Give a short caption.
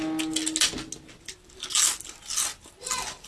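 Papad being crushed by hand on a steel plate.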